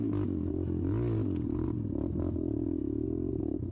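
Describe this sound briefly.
Suzuki DR-Z dirt bike's single-cylinder four-stroke engine running, its pitch rising and falling with the throttle, with scattered clattering knocks mixed in.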